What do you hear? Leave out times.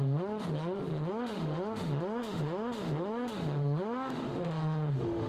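Ferrari 550 GTS Maranello GT1's 65-degree 6-litre V12 running hard on track. Its note climbs and drops back in steps as it shifts up through the gears.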